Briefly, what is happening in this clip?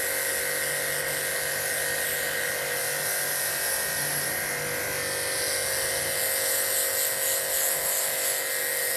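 Aimex D7 1800-watt electric high-pressure washer running steadily, its motor and pump giving a steady whine while the high-pressure water jet hisses against concrete.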